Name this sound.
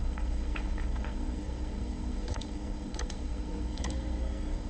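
computer mouse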